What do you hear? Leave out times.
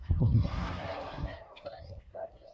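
Small waves washing onto a sandy shore.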